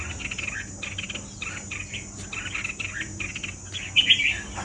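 Caged red-whiskered bulbuls giving short, harsh chattering calls again and again, with a louder flurry about four seconds in. This is the 'ché' call that bulbul keepers take as the sign of an aggressive bird squaring up to fight.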